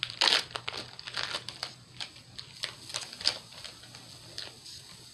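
Foil wrapper of a Pokémon trading-card booster pack crinkling and being torn open, a rapid crackle of short crinkles strongest about half a second in, thinning out after about three and a half seconds as the cards are handled.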